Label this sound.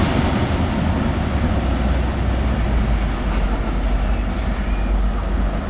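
train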